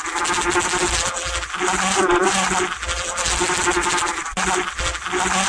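A fly buzzing as it moves about a clear incandescent light bulb, the buzz swelling and fading with a rapid fine flutter, with a brief break right at the start.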